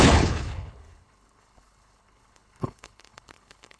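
A loud, sudden burst of noise that dies away over about a second, followed by near quiet and a few faint clicks near the end.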